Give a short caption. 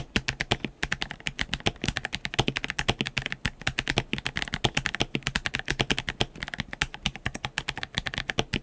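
Fast, continuous typing on a KBD67 Lite R2 mechanical keyboard fitted with Blueberry Lemon frankenswitches and MT3 Dasher keycaps. The switches are heavy, tactile and non-clicky but snappy: Outemu Silent Lemon housings with Outemu Blue stems, click jackets and two-stage 62 g springs. The keystrokes run densely.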